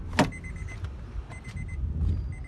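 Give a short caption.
Car door being opened and handled.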